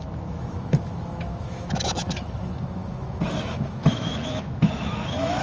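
Knocks and clicks as a child climbs onto a ride-on toy Harley-Davidson motorcycle. About three seconds in, the toy's battery-powered electric motor starts with a steady whine as it drives off.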